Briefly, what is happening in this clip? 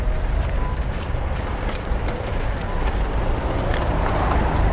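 Roadside traffic noise heard while walking.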